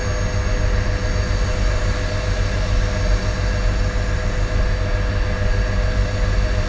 power station, Toplarniška ulica, Ljubljana - industrial ambience
near the thermo-electrical power station, buzz and hum from the electrical devices.
(Sony PCM-D50, DPA4060)